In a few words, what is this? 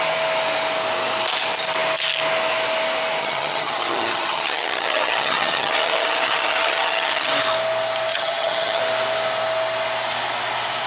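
vacuum cleaner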